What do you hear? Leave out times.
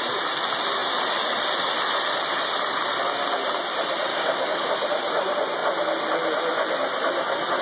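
O-gauge model trains running on the layout: a steady rolling rumble of wheels on the metal track and electric motors.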